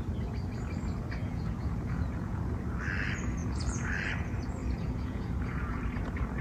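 A duck quacking twice, two short harsh quacks about three and four seconds in, over a steady low rumble.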